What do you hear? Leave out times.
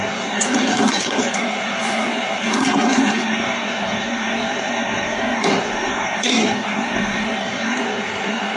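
A steel ladle clinking and scraping against a steel saucepan of boiling milk tea as it is stirred and ladled, in scattered knocks over a steady background hum.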